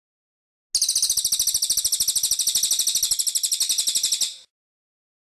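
Caged songbird singing a fast, high-pitched trill of over a dozen notes a second, lasting about three and a half seconds and stopping abruptly.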